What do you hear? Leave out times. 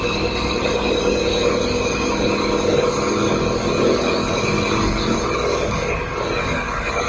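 Kato SR-250 25-tonne rough-terrain crane's diesel engine running steadily.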